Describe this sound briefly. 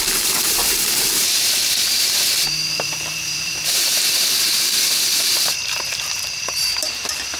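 Food sizzling in a frying pan on a camp stove, with scattered clicks and knocks of utensils and cans.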